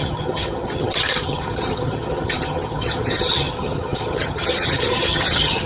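Soft rustling and crinkling of plastic wrap and dough being handled as a plastic cookie cutter is pressed through rolled-out dough and the scraps are pulled away, with one sharp tap about a second in.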